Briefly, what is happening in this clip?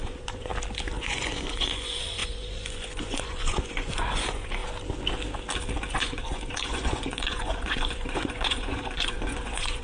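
Close-miked chewing and biting of a fried breaded chicken cutlet, with many small sharp clicks of chopsticks on a ceramic plate scattered throughout. A faint steady hum sits underneath.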